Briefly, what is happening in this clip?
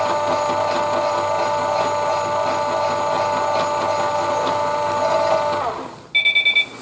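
Toy Miele W1 washing machine spinning its drum: the small motor runs with a steady whine.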